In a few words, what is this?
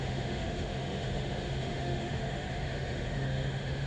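model tractor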